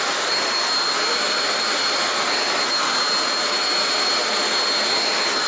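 Andis handheld blow dryer running steadily: an even rush of blown air with a thin, high, steady whine from its motor.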